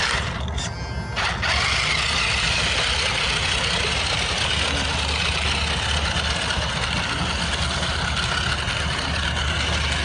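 Toy RC rock crawler's small electric motor and gears whining steadily as it drives over sand and grass, with a short break about half a second in.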